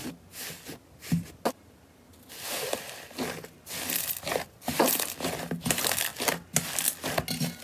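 Thick slime being pressed and squeezed by hand, giving irregular crackling, crinkling pops. They are sparse at first, then come denser and louder from about three and a half seconds in.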